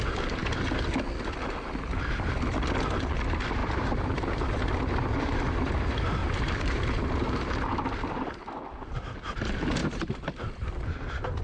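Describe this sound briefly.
Mountain bike riding fast down a rough, bumpy dirt trail: steady wind noise on the GoPro's microphone over tyre noise on dirt and stones, with the bike clattering over bumps.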